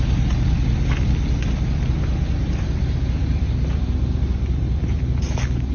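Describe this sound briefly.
An engine running steadily with a low rumble.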